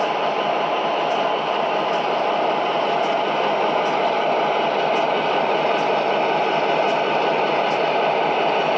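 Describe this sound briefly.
O gauge model diesel locomotives' onboard sound systems playing a steady idling prime-mover sound through their small speakers, thin and without deep bass.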